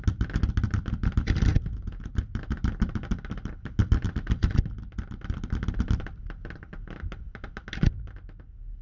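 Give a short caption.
Fireworks going off.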